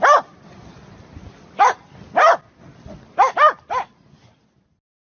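A corgi barking: six short, high barks, one after another and then a quick run of three, stopping about four seconds in.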